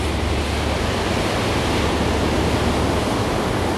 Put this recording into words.
At Waterfront Park, Sound of the waves, Zoom H2n MS +XY